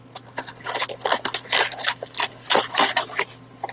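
Packaging of a boxed vinyl figure being handled and opened by hand: irregular rustles, crinkles and small clicks, over a faint steady electrical hum.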